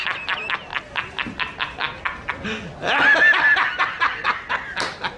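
A man laughing hard in quick, even ha-ha bursts, about six a second. About three seconds in, a longer drawn-out laugh breaks the run, then the quick bursts resume.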